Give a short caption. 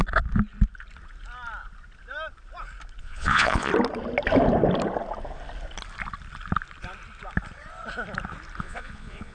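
Sea water sloshing and splashing against a camera held at the surface by a swimmer, gurgling as the lens dips in and out of the water.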